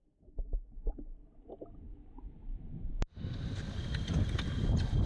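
Muffled underwater sound from the camera, a low rumble with a few soft bubbling knocks, for about three seconds. It cuts off abruptly and gives way to wind blowing across the microphone on the boat, with heavy gusts about five seconds in.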